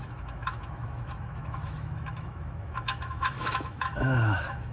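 Light metallic clicks and taps of a 17 mm oil drain plug with a new crush washer against the oil pan's drain hole as it is started by hand, the threads hard to catch; the clicks come a few at a time, then in a quick cluster about three seconds in. About four seconds in, a short grunt falling in pitch is the loudest sound, over a low steady hum.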